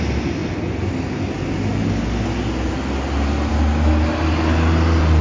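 A motor vehicle's engine running close by in street traffic: a low, steady hum that grows louder near the end.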